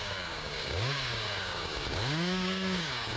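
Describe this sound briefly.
Echo two-stroke chainsaw cutting oak limbs.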